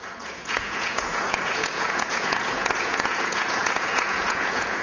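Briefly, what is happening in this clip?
Audience applauding.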